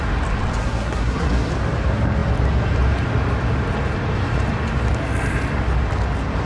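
Steady street ambience with a low traffic rumble, which cuts off suddenly at the end.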